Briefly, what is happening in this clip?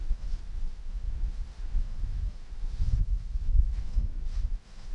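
Wind buffeting the microphone in gusts, a heavy low rumble that rises and falls, with a few faint clicks scattered through it.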